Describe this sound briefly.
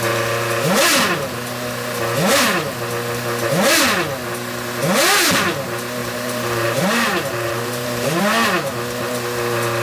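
Lotus Renault R31 Formula One car's Renault V8, stationary, being blipped on the throttle over a steady idle.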